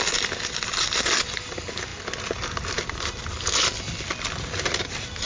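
Heavy multi-wall paper sack being torn open by hand, its torn paper top rustling and crinkling in a series of irregular rips.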